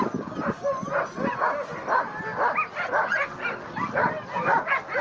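Many sled dogs barking and yelping all at once, a dense, continuous chorus of overlapping high calls from teams harnessed at a mass-start line, eager to run.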